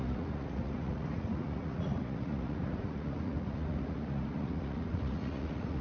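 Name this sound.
background rumble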